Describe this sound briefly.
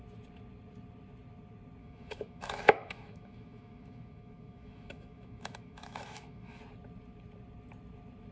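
Chef's knife dicing carrot batonnets on a cutting board.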